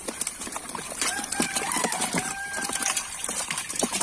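Live fish flapping and slapping in a wet net and water splashing as they are grabbed and dropped into plastic barrels, a quick scatter of wet slaps and drips. A faint drawn-out pitched call is held for about two seconds near the middle.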